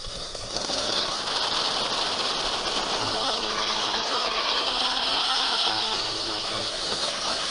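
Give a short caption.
Evolution Fireworks EVO Conic XL, a large category F1 cone fountain, burning.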